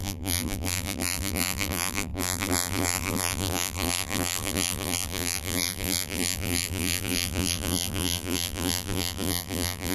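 Hand trigger spray bottle pumped quickly and repeatedly, about three sprays a second, misting diluted upholstery cleaner onto a fabric car seat.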